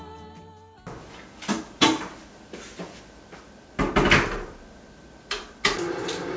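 Kitchen cupboard doors and drawers opening and closing: a string of separate knocks and clicks. The loudest come about two seconds in and around four seconds in.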